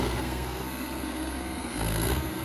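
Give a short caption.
Modified Sonalika tractor's diesel engine running hard through a wheelie stunt, the revs rising and falling several times as the front end lifts and the tractor stands up on its rear wheels.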